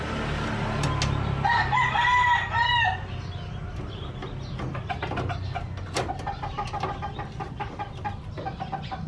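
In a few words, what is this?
rooster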